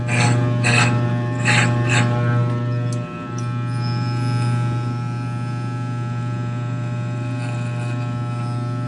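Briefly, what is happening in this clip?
Corded electric hair clippers running with a steady electric buzz, set with the blade lever opened for a longer cut.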